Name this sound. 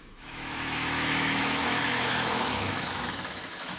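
power saw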